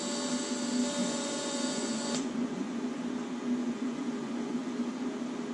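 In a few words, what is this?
TIG welder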